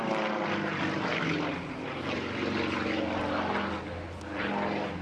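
Single-engine propeller aerobatic plane flying overhead, its engine and propeller note shifting up and down in pitch as it manoeuvres.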